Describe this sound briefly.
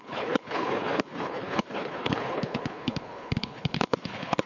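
Category 4 firework cake (Evolution Fireworks Luna 3) firing shot after shot: a rapid run of sharp bangs as the tubes launch and the shells burst.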